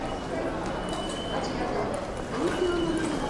hamamatsucho station, tokyo - metro voices